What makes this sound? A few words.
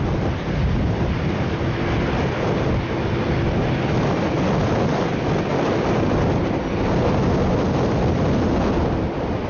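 jet airliner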